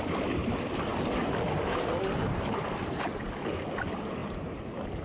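Sea water washing and splashing against jetty rocks, with wind on the microphone; two short clicks about three and four seconds in.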